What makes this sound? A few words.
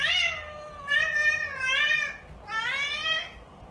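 cat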